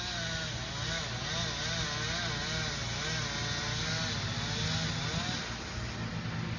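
Wood chipper's engine running steadily, with a whine above its drone that wavers up and down in pitch.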